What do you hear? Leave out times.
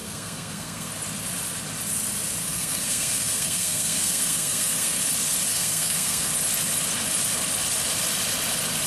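New Holland TX65 Plus combine harvester running steadily under load while picking up and threshing ryegrass swaths: a constant diesel engine drone mixed with the steady hiss and whir of the threshing and cleaning machinery.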